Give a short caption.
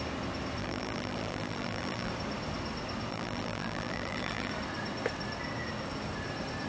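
CNC vertical lathe running its live-tool spindle to power-tap a threaded hole in a steel ring, giving a steady machine noise.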